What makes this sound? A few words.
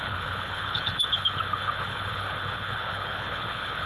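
bald eagle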